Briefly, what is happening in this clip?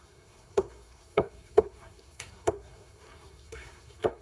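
Heavy cleaver chopping raw chicken on a thick wooden chopping block: about fifteen sharp chops at irregular spacing, some in quick pairs, with pauses between cuts.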